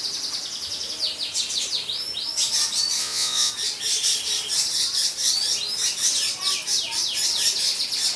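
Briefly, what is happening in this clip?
Lovebird chattering.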